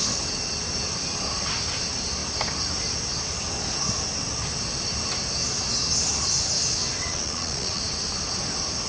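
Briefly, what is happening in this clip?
Chorus of insects such as crickets: a steady, high-pitched shrill drone.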